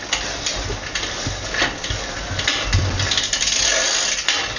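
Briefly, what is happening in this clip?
Bicycle drivetrain ticking and ratcheting in a rapid run of clicks as the tandem's chain, freshly joined with a BMX chain link, is run over its sprockets by hand.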